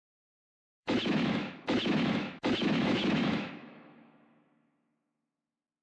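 Three gunshots from a western film soundtrack, about three-quarters of a second apart, each ringing on, the last echoing away over about two seconds.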